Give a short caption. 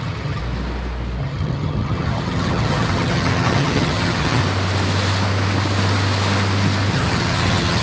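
Speedboat engine running steadily, mixed with wind buffeting the microphone and water rushing past the hull.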